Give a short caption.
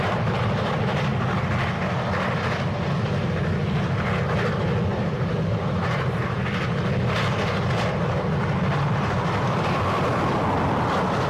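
Two steam locomotives double-heading a train and working hard: loud, steady exhaust from both engines as the train runs past.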